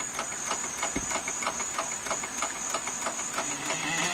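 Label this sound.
ticking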